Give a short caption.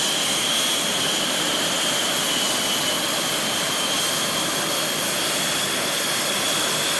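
Blue Angels F/A-18 Hornet jet taxiing on the runway, its twin turbofan engines giving a loud, steady, high-pitched whine over a constant rush of exhaust noise.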